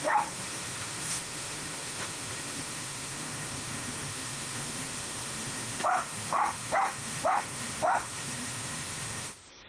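Garden hose spray nozzle hissing steadily, with a Pembroke Welsh Corgi puppy's short sharp barks: two near the start, then five in quick succession a little later. The hiss drops away sharply about nine seconds in.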